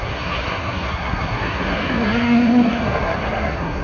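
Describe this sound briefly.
Jet airliner engine noise.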